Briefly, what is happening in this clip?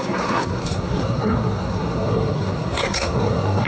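Steel tools and parts of a truck axle universal joint clinking and tapping against each other as the joint is worked by hand, a few sharp metallic clinks spread through.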